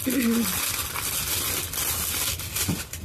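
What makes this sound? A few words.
plastic bag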